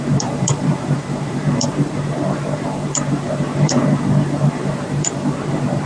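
Six faint, sharp computer-mouse clicks at irregular intervals, as pages are moved through on screen, against near silence.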